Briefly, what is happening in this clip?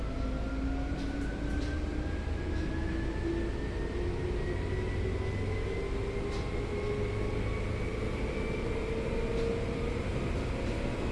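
Seibu 2000 series field-chopper electric train heard from inside a motor car, its traction motors and gears whining in a chord that rises steadily in pitch as the train gathers speed, over wheel and rail rumble with a few light clicks. The motor revs run high for the speed, which the recordist puts down to freshly reprofiled wheels.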